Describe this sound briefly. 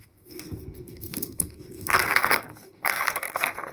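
Small coquina shells scraped and shuffled across a cardboard surface by hand, in a series of brief scratchy rustles with light clinks.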